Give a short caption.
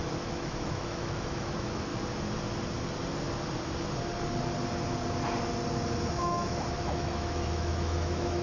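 Multicam 304 M Series CNC router running: the spindle spinning and the gantry moving the head over a sheet on the table, a steady machine whine and hiss whose hum tones change as the axes move, with a couple of brief louder blips.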